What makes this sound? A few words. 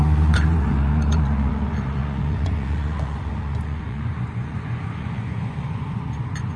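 vehicle engine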